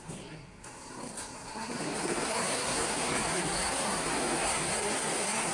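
A D&N multi-head embroidery machine starting up: a few clicks, then its running noise builds over about a second into a loud, steady, dense mechanical noise as all the heads stitch at speed.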